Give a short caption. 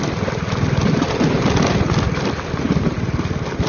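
Small motorcycle engine running steadily while riding along a bumpy dirt track, with knocks and rattles from the ride a few times.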